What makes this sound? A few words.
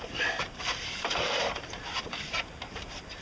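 wood scraping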